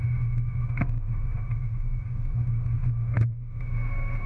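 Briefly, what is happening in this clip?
A small motor drones at a steady pitch while the ride rolls along, over the hiss of the tyre on pavement.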